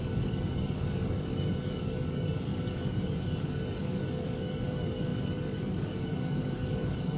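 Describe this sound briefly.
Cabin noise inside a Boeing 737 taxiing on the ground.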